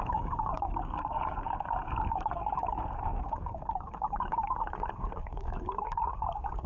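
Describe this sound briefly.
Muffled underwater water noise, gurgling and bubbling, as heard by a camera held under the surface.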